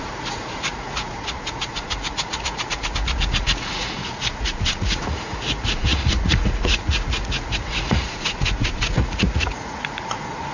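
A cloth rubbed in quick short strokes over a carved stone flower coated in wet paint, wiping the paint back off the raised petals: a fast run of scratchy rubbing ticks with dull handling bumps underneath, stopping about nine and a half seconds in.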